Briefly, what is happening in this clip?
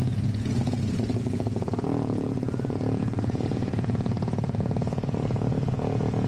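Twin-engine jet airliner on its takeoff roll at full thrust.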